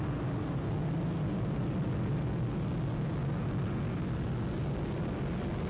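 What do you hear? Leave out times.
SpaceX reusable test rocket stage's engine firing during a vertical takeoff test flight: a loud, steady, unbroken roar.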